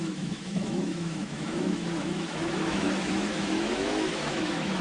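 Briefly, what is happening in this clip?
Out of silence, a hiss fades in and swells.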